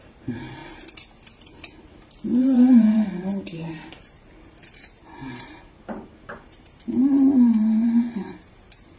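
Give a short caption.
A woman's voice in several short wordless phrases, like humming or murmuring to herself, with light clicks and scrapes of kitchen handling in between as a knife works on a beetroot.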